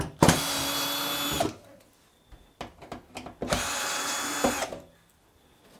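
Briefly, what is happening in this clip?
Cordless drill-driver backing out the screws of a washing machine's metal rear cover.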